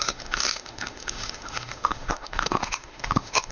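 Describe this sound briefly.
A corgi chewing and crunching on a chunk of raw meat, with irregular bites and crunches.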